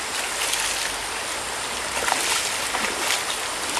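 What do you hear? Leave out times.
Running stream water, a steady rushing, with scattered small splashes and knocks.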